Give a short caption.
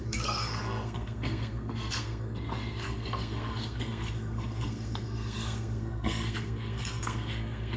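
Metal fork clicking and scraping against a ceramic dinner plate while eating, with a few wetter chewing and mouth sounds between the clicks. A steady low hum runs underneath.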